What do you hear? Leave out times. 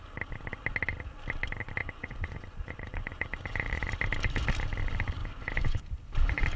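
GT Force X Expert full-suspension mountain bike riding downhill over dirt and gravel, picked up by its handlebar-mounted camera: steady tyre rumble with dense rattling and clicking from the bike over the rough ground, and a high buzz that swells and fades.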